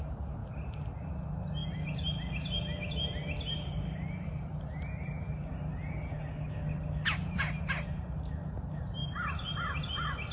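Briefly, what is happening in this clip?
Crows cawing in about five bouts of quick repeated calls, with a few sharp clicks between them. A steady low rumble runs underneath.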